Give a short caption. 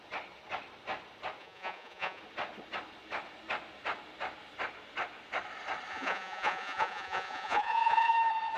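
GWR Manor-class two-cylinder steam locomotive 7812 'Erlestoke Manor' working a train.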